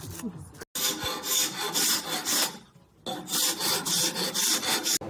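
A sanding block rubbed back and forth along an African mahogany board, about three quick strokes a second, in two runs with a short pause about three seconds in.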